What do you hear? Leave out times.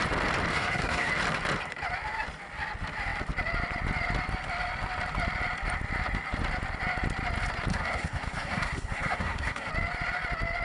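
A 1/10-scale Axial Deadbolt RC crawler's electric motor and gear drivetrain whining as it drives.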